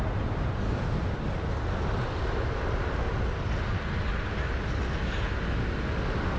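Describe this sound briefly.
A car being driven: steady road rumble and wind noise with no change in pace.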